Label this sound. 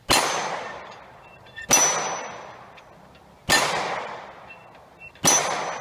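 steel target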